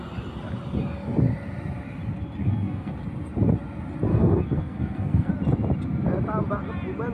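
Hydraulic excavator's diesel engine running, a low rumble that swells and eases as the machine works. Voices call out near the end.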